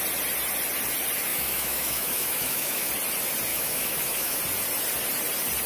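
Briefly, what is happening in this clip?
Water pouring over a small concrete weir and churning white in the pool below: a steady, loud rush.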